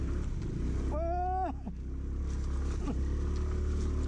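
Aprilia Storm 125 scooter's single-cylinder engine running steadily while riding a rough mud road. About a second in comes a short held vocal call that drops in pitch at its end.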